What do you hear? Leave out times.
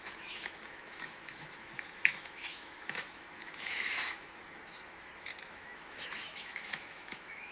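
Plastic parcel wrapping crinkling and rustling as it is cut open with a small utility knife and pulled at by hand, with many small clicks and scratches, in irregular bursts.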